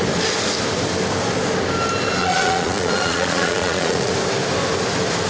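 Steady, loud rumble and hum of factory machinery, unbroken throughout, with a few faint short tones over it.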